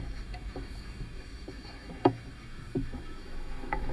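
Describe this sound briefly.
Stricker Lupo handbike on paving tiles: a few sharp clicks and knocks.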